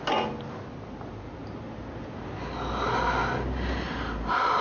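A short sharp click about a third of a second in, then a faint hiss and a person's sharp breath near the end.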